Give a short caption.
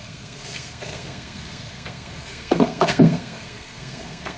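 Black plastic drip-irrigation pipe being handled on a cloth-covered table: soft handling rustle.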